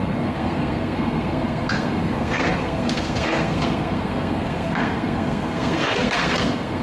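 Handling clatter as an air-conditioner circuit board, with its wires and plastic housing attached, is picked up and shifted on a wooden bench and a soldering iron is set down. There are a handful of light knocks and rattles, most in a cluster near the end, over steady background noise.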